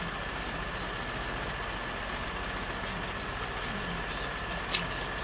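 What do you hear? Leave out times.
Steady low hum with a thin, faint high whine, broken by a few soft clicks from chewing and a fork on the plate.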